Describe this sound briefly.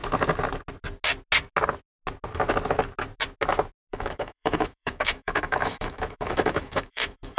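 Light, irregular clicks and scrapes of a precision screwdriver working the screws out of a black plastic enclosure lid, with the plastic case being handled.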